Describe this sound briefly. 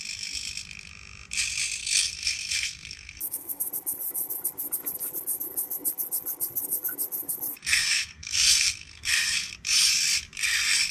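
Small RC hobby servo in a 3D-printed swinging robot whirring as it drives the robot's legs back and forth under manual control from a servo tester.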